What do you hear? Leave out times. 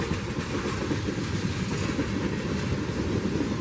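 Freight train cars rolling past: a steady rumble and clatter of steel wheels on the rails, unbroken throughout.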